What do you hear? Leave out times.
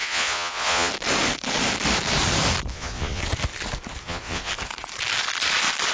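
Velcro hook-and-loop strips being pulled apart again and again, each pull a long, dense, crunchy crackling rip, with short pauses between pulls.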